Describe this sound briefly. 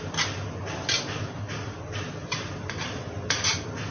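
About a dozen light, irregular clicks and taps of a utensil against cookware as cake batter is poured into a square metal cake tin and spread with a wooden stick, over a low steady hum.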